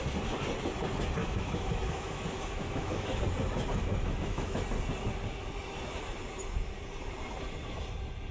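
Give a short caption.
Freight train's wagons rolling past at speed, wheels clattering over rail joints in a continuous run of clicks over a steady rumble.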